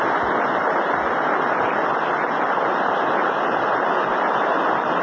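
Large theatre audience applauding in a standing ovation, with dense, steady clapping.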